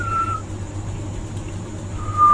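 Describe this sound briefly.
Three clear whistles.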